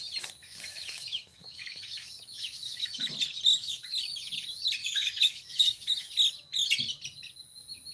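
Small birds chirping in many quick, overlapping high calls, with a thin steady high tone behind them.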